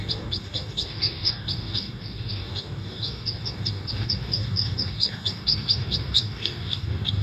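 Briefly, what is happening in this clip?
A domestic chick peeping continuously.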